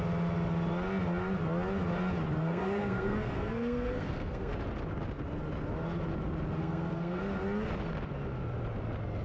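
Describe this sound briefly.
Yamaha Phaser II snowmobile's two-stroke twin running under throttle while riding.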